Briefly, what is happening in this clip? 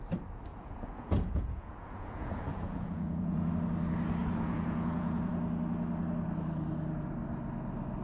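A motor vehicle passing close by on the road.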